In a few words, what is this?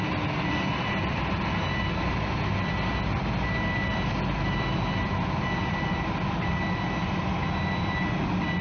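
backup alarm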